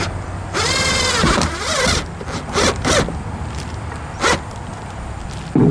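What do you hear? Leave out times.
Cordless drill driving a screw through metal roof trim.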